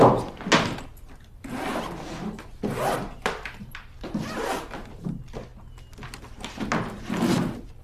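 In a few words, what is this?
carry case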